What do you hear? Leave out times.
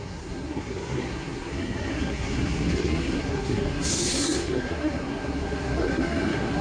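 Sydney Trains T set (Tangara) electric train pulling into the platform and slowing, its rumble growing louder under several steady whining tones that sag slightly in pitch.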